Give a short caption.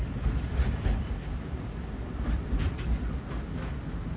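Narrow-gauge forest railway train running, heard from inside an open-sided passenger car: a steady low rumble of wheels on rail, with irregular clicks and knocks from the track joints and the car.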